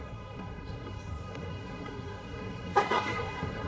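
A single short car-horn toot about three seconds in, over a low steady background rumble.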